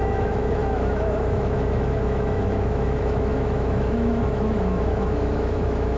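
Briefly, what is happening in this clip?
Kenworth truck's diesel engine idling steadily, heard from inside the cab, with a constant whine over the low engine rumble.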